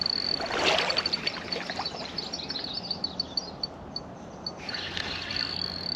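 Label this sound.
wading footsteps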